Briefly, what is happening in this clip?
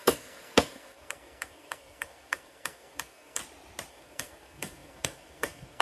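Chopping.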